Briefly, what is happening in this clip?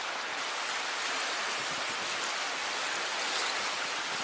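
Fast, churning river current rushing through a narrow rock channel: a steady, even rush of water.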